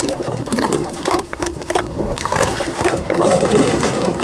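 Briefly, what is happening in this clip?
Small aluminium jon boat under way on an electric trolling motor: water churning and slapping around the hull, with scattered knocks and rattles in the boat.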